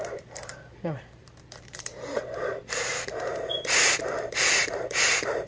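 A child breathing through an asthma inhaler spacer with a face mask: quick, hissy breaths in and out through the holding chamber, about two a second, starting about halfway through.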